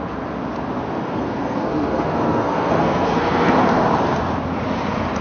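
A road vehicle passing, its tyre and engine noise swelling to a peak about three and a half seconds in and then fading, over steady traffic noise.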